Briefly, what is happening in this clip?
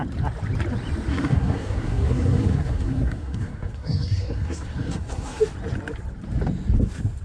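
Boat at sea with wind gusting on the microphone, and indistinct voices now and then.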